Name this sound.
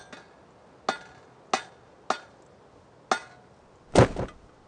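hammer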